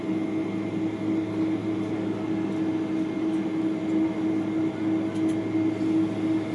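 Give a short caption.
Steady cabin hum of a jet airliner on the ground with its engines at idle: an even rush of noise under a few constant droning tones, with no change in pitch or level.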